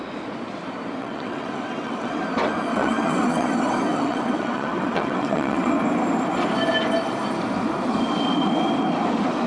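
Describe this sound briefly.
Alstom Citadis tram pulling away and passing, its steel wheels squealing on the rails in several high, steady tones.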